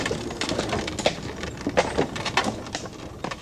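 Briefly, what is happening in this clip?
Street traffic: a run of irregular clattering knocks.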